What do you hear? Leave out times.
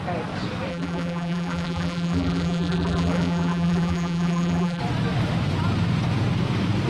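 Street ambience: a continuous rumble of passing road traffic with indistinct voices chattering in the background.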